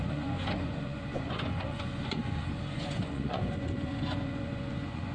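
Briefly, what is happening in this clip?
JCB backhoe loader's diesel engine running steadily under load while the rear bucket digs. Irregular sharp cracks and knocks come through it as the bucket breaks through dry brush and roots.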